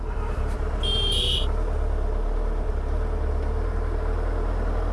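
Suzuki Hayabusa's inline-four engine running steadily under the rider, a constant low drone. A brief high-pitched tone sounds about a second in.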